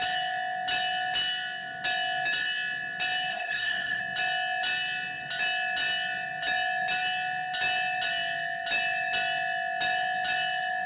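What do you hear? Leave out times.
Temple bell struck rapidly and without pause, each stroke renewing a steady metallic ring.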